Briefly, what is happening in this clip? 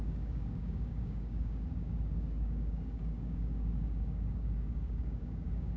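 A steady low rumble that holds at an even level throughout, with no distinct clicks or voices standing out.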